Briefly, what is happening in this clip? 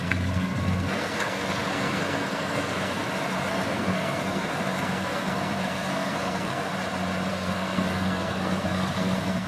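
Kubota DC-70 Plus rice combine harvester working in the crop, its diesel engine running steadily under the load of cutting and threshing.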